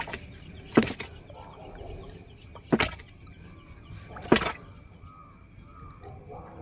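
Wooden paddle knocking against the side of a wooden canoe as it is paddled: four sharp knocks, unevenly spaced over about five seconds, with faint water noise between them.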